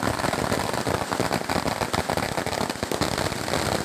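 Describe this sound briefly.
Kerala vedikettu fireworks: a dense, unbroken barrage of firecrackers going off, countless rapid bangs and crackles running together without a pause.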